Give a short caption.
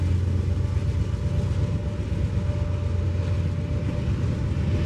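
Norfolk Southern double-stack container train rolling past close by: a steady, loud low rumble of the diesel locomotives and the wheels of the container cars on the rails.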